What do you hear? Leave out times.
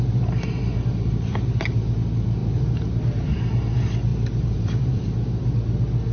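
A steady low hum throughout, with a handful of short clicks and scrapes from a screwdriver prying at the edge of a plastic valve cover stuck to the cylinder head by its rubber gasket.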